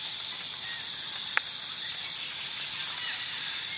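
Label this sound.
wildebeest, lion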